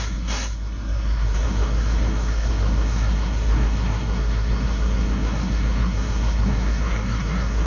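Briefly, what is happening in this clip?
Atlas Copco XAS portable diesel air compressor running while the air spade is test-fired.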